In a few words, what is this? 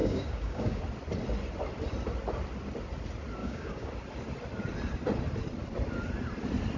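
train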